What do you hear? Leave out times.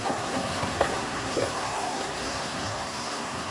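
Golgappa puris deep-frying in hot oil in a karahi: a steady sizzle with scattered light crackles, as hot oil is ladled over the puris to make them puff.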